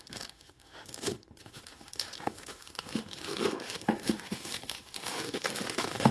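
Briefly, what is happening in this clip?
Cardboard box being opened by hand.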